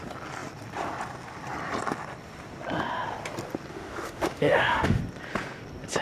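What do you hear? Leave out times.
Footsteps crunching and scuffing on sandy gravel in an uneven rhythm.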